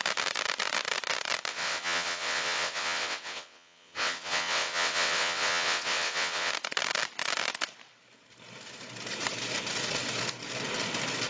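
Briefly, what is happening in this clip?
Miracle Fireworks Popcorn M341 ground fountain burning, spraying sparks with a dense crackle.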